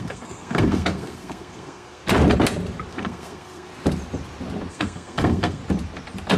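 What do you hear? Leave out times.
Bolt cutters biting into the brass body of a padlock: irregular clicks, creaks and metal knocks of the jaws and lock against the hasp.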